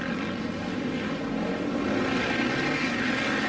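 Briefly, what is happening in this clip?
Several supermoto motorcycle engines running as the bikes race around the track, blending into a steady drone of overlapping engine notes.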